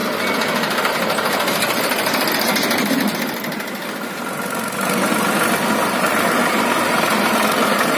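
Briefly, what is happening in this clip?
HMT tractor's diesel engine running steadily.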